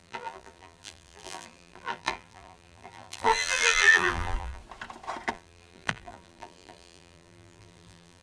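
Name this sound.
horse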